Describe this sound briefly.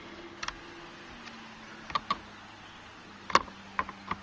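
Light clicks and taps of a Mercedes R129's front hydraulic latch cylinder, its line and clips being handled and fitted back into place. A handful of scattered clicks.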